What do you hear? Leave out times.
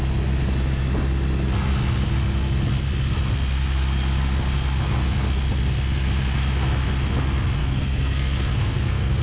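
Catalina 25 sailboat's motor running steadily under way, a constant low hum with no change in speed.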